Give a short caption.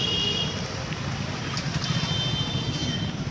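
Street traffic dominated by small motorcycle engines running and passing.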